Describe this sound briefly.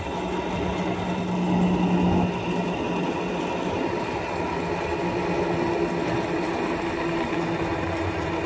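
Open cable car running along its steel cable.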